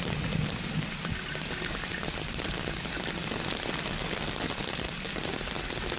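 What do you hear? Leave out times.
Steady rain falling on a tent, with a butane canister camping stove burning under an aluminium kettle of water heating.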